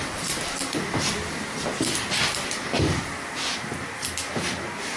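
Hairdressing scissors snipping hair on a short haircut: light, irregular clicks and snips, with a few soft rustles in between.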